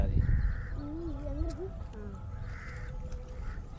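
Crows cawing twice, one short harsh call about half a second in and another about three seconds in, over a steady low wind rumble. A wavering voice is heard briefly between the calls.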